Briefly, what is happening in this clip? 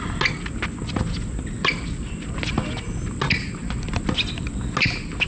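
Tennis rally on a hard court.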